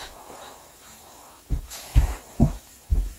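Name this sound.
baby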